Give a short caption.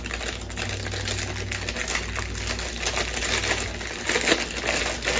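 Plastic snack bag crinkling in the hands as it is handled and pulled open, a continuous run of small crackles.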